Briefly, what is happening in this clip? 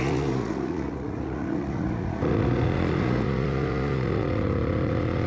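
2005 Mercedes-Benz G500's V8 through a true dual catback exhaust with dual downpipes, revving up and down as it accelerates past.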